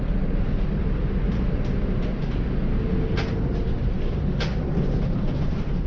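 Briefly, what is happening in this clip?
Volvo B7R bus in motion: steady diesel engine and road rumble, with a faint drivetrain whine that rises and falls as the speed changes.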